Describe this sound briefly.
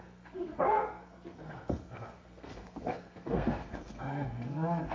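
Two dogs, one of them a Doberman, play fighting, with repeated short barks and growling vocalisations coming in bursts throughout.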